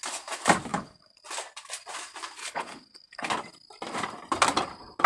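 Irregular wooden knocks, creaks and rustling as someone moves about a bamboo hut and its doorway with a woven bamboo back basket; the sharpest knocks come about half a second in and near the end.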